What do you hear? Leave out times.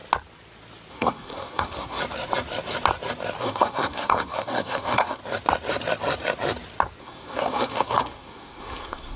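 Green bamboo being cut and shaped with hand tools: runs of quick, even scraping or sawing strokes, with sharp single knocks on the wood between them.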